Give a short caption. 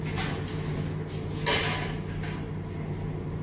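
A flat tray pushed and slid across a kitchen countertop: two short scraping swishes.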